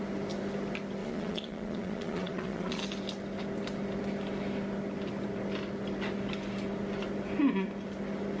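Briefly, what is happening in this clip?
Crunchy bites and chewing of spicy fried chicken.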